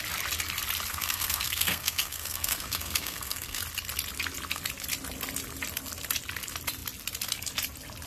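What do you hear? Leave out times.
Food frying on a hot flat-top griddle.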